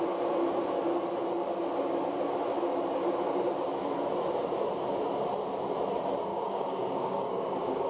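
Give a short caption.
Interior running noise of an MTR Kinki Sharyo/Kawasaki SP1900-family electric train at speed in a tunnel: a steady rumble of wheels on rail with a droning motor hum, heard inside the carriage.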